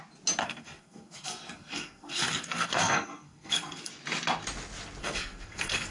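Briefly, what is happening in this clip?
Irregular metallic clicks, clinks and knocks of small hub parts and hand tools being handled on a workbench while working on a kids' bike freewheel hub, with a few louder knocks.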